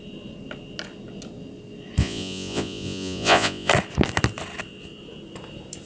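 Handling noise from a phone being picked up and turned around: a cluster of sharp knocks and clicks about halfway through, several in quick succession.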